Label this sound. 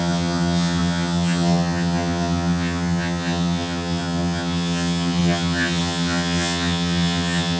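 vehicle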